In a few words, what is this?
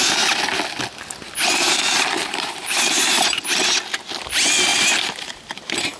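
motor trike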